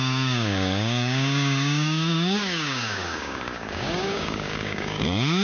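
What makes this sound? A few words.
chainsaw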